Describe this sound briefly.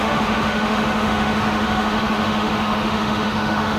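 Steady engine drone of the vehicle driving the hydraulic crane that works a Gierkink GMT 050 tree-shear grab, held at one speed throughout.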